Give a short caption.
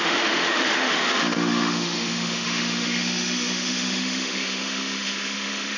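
A motor vehicle's engine running.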